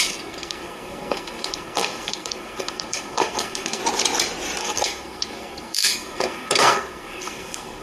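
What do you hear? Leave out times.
Cardboard box and plastic wrapping being handled: flaps opened and a plastic bag crinkling, with many scattered clicks and knocks.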